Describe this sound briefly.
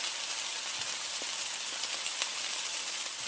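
Hot oil sizzling in a frying pan as food is basted: a steady hiss with a few sharp pops.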